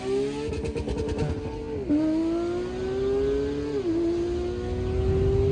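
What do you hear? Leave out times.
Sports-car engines accelerating hard in a street race.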